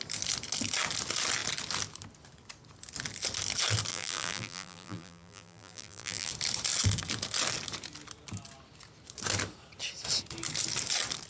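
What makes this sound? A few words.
card pack wrapper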